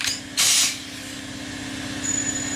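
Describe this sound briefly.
Pneumatic blind-rivet gun setting aluminium rivets.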